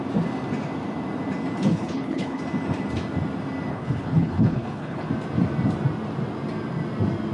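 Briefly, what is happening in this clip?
A tram heard from inside the passenger car while under way: wheels rumbling steadily on the rails under a thin, high electric whine.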